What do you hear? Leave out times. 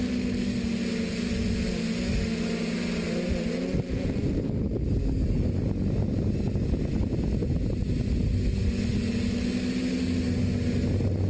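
Quadcopter's electric motors and propellers buzzing, heard from the camera on board, their pitch shifting up and down with the throttle.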